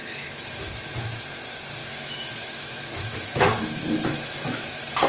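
Steady hiss of Maggi noodles simmering in an open aluminium pressure-cooker pot on a gas stove. Two light knocks of a steel spoon against the pot come about two-thirds of the way through and near the end.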